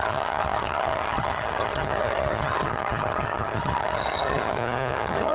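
A basketball being dribbled on a hardwood court, with sharp bounces at uneven intervals over steady arena crowd noise.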